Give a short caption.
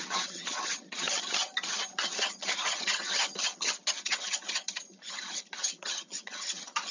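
Dirt and rubble being swept and scraped across a rough concrete floor with long-handled tools (a broom and a shovel), in quick, irregular, repeated scraping strokes.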